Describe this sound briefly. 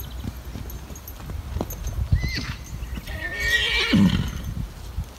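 Pura Raza Española horses, mares with foals, on grass.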